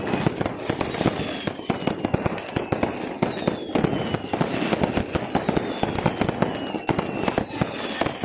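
Aerial fireworks display going off in a dense, continuous barrage of bangs and crackles. High whistles that fall in pitch recur about once a second or so through it.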